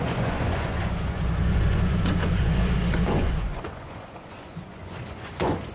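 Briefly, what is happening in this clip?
Maruti Gypsy 4x4 driving up a dirt forest track, its engine and tyres on gravel growing louder.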